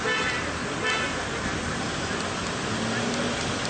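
City street traffic running steadily, with two brief toots about a second apart near the start.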